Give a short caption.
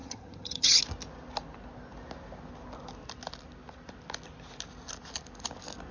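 A pen knife working at the flap of a cardboard booster box: a string of sharp clicks and ticks as the blade catches the card.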